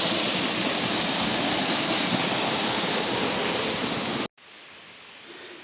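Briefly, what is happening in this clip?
A waterfall gives a loud, steady rush of falling water.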